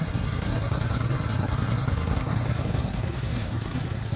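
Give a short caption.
Polaris Scrambler 850 ATV's 850 cc parallel-twin engine idling steadily, just after being started.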